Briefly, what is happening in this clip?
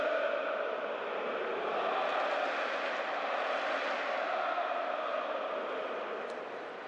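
A large stadium crowd of football supporters chanting in unison.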